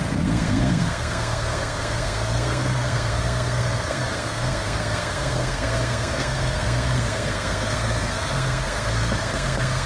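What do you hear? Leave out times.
2004 Jeep Wrangler Rubicon's 4.0-litre inline-six engine running at low revs while rock crawling up a waterfall ledge, its note rising and falling with the throttle over rushing water.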